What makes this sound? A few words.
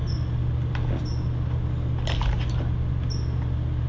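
chirp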